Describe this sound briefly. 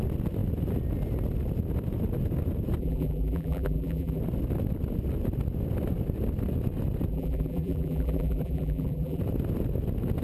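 Steady low rumble of wind buffeting the microphone, with road and engine noise from a touring motorcycle cruising at highway speed.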